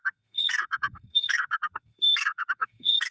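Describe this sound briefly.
Male grey francolin calling.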